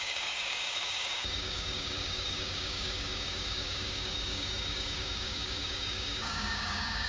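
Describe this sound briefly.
A few scattered knocks.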